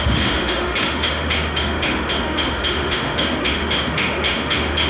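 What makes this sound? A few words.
clicking device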